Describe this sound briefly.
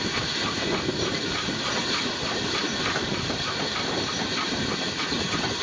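Industrial saddle tank steam locomotive on the move: steady hissing steam and exhaust beats mixed with the clatter of the train's wheels on the rails.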